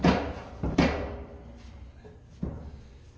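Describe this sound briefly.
Heavy metal 16-inch powder cans knocking against each other and the rack as they are shoved into place.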